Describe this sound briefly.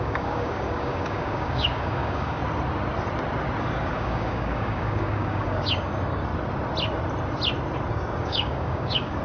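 Cedar waxwings calling.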